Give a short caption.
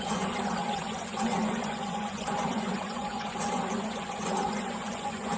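Water running steadily out of a thin plastic tube and splashing onto wet soil.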